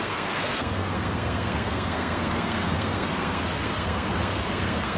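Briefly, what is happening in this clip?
Rushing creek water over rocks: a steady, even rush.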